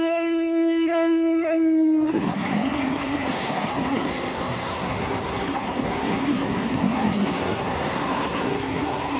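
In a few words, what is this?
train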